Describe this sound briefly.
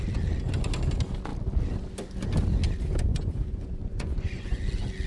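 Wind rumbling on the microphone aboard a small fishing boat, with scattered clicks and knocks and a faint steady hum underneath.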